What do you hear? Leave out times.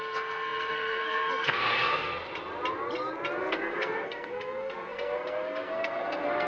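Helicopter turbine engine starting.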